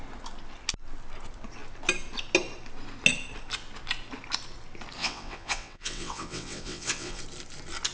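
Knife and fork clinking and scraping against a ceramic plate in irregular sharp clicks while cutting into a bone-in pork chop.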